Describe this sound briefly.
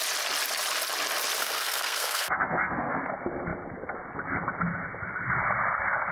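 Kole fish bones, fins and heads deep-frying in hot oil in a wok: a loud, steady sizzle.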